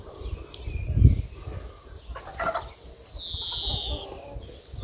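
Free-range hens calling as they forage: scattered short clucks and one high, drawn-out squawk of about a second just past the middle. A low thump about a second in.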